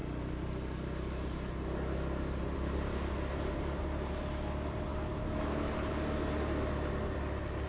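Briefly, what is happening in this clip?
Steady engine hum and road noise of a vehicle travelling along a paved road, heard from on board.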